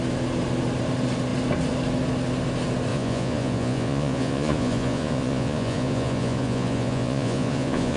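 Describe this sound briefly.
New Holland 8070 combine harvester's diesel engine running steadily with an even hum.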